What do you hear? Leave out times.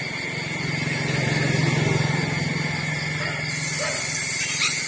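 Newborn puppies whimpering and squeaking while nursing.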